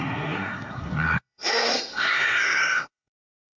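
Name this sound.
wildebeest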